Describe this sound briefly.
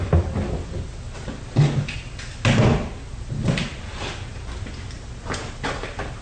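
Scattered knocks and clunks of tools and parts being handled.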